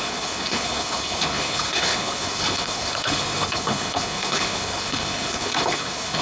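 Footsteps on wooden footbridge planks: sharp, irregular knocks about two a second, one of them louder about halfway through.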